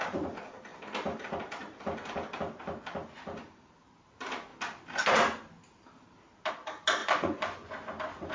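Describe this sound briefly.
Small screwdriver working the screws out of the thin metal RAM shielding of an all-in-one PC, with clicks, scrapes and light metal clatter. It comes in bursts, with several short pauses between them.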